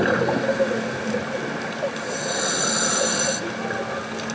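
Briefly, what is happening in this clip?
Underwater sound of a scuba diver breathing through a regulator.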